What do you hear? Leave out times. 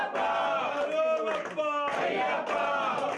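A group of men chanting loudly together in a devotional chant, voices rising and falling in repeated phrases, with hand clapping.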